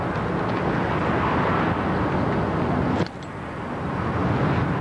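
Steady, fairly loud rumbling vehicle noise. It drops off abruptly about three seconds in, then builds back up.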